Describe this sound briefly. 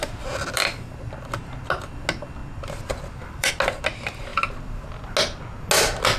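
A snap-on M-style mirror cap being pressed onto an Infiniti G37 side mirror housing, giving about a dozen sharp plastic clicks and snaps at irregular intervals as its clips are forced over the housing.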